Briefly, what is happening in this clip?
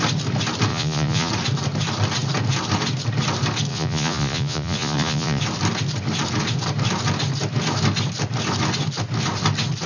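LEGO Technic pneumatic engine running on its own air supply: a fast, steady plastic clatter from its piston, valve and gears.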